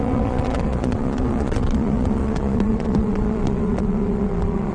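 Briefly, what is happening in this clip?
Kawasaki Ninja 1000's inline-four engine pulling hard.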